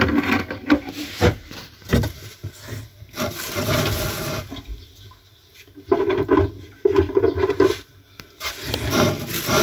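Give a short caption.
Hands rummaging through the hay in a wooden nest box and picking up hen eggs: irregular rustling of dry straw in several bouts.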